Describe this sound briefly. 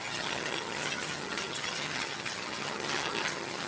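Freight train of hopper cars rolling slowly past across a level crossing. The wheels rumble and clatter over the rails and the crossing, steady throughout.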